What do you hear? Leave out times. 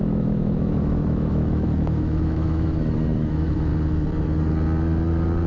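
Yamaha R15 V3's 155 cc single-cylinder engine running at steady cruising revs, with wind rushing over the microphone.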